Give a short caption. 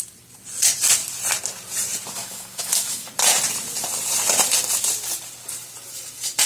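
Plastic wrapping on a Blu-ray box set being torn and crinkled by hand, in an uneven run of sharp crackles and rustles.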